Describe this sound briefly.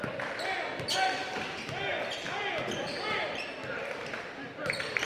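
Live gym sound of a basketball game: a basketball dribbled on a hardwood court in repeated sharp bounces, over indistinct voices of players and spectators.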